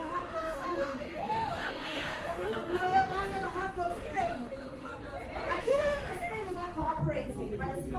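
Speech: a woman talking into a handheld microphone in a large room, with chatter.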